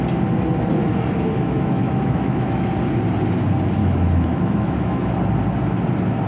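An MTR Kwun Tong line M-Train electric multiple unit running at steady speed: a continuous rumble of wheels on rail with a steady tone held over it.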